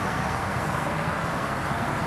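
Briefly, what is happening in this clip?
Outdoor ambience.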